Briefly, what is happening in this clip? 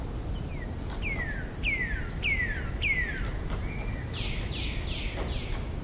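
A small bird singing faintly.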